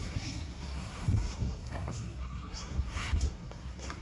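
Footsteps on gravel with handheld-camera bumps while walking; the heaviest bump comes about a second in and another near three seconds. Faint, short high bird chirps over the top.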